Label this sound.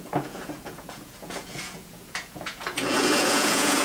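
sewing machine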